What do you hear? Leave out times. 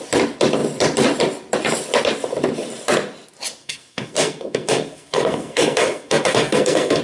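Hockey sticks slapping pucks and the pucks knocking off the shooting pad and walls: a rapid, irregular run of sharp clacks and thuds.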